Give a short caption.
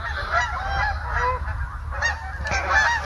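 Hundreds of Canada geese honking: a dense, continuous chorus of overlapping calls.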